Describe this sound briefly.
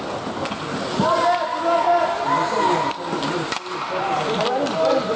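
Indistinct voices of spectators and players in a hockey rink, overlapping throughout, with a few sharp knocks from play on the ice.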